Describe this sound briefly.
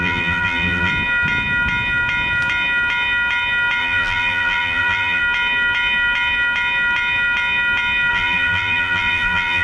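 Railroad grade-crossing warning bell ringing steadily and rapidly, a sign that the crossing signals are active for an approaching train.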